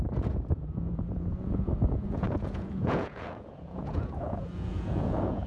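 Toyota Hilux pickup engine running under load while driving over soft sand dunes, with wind buffeting the microphone in several loud gusts.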